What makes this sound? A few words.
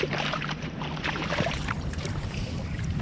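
wind and water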